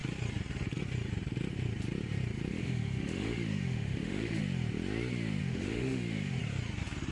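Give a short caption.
Bajaj Dominar 250's single-cylinder engine running in neutral and revved through its twin-outlet exhaust.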